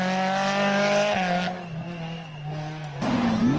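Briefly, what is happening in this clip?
Rally cars driven flat out, one after another, among them a Renault Clio and a BMW 3 Series Compact. Their engines rev high and drop back at each gear change and lift, with the note rising and falling repeatedly.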